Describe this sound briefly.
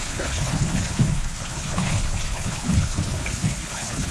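Wind buffeting the microphone in an uneven low rumble, with water lapping against the bass boat's hull.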